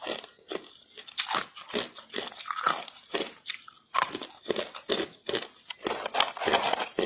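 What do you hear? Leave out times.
A person biting and chewing hard ice chunks: rapid, irregular crunching and cracking.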